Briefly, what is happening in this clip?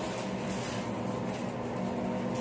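Steady hum of a ventilation fan in a small tiled bathroom.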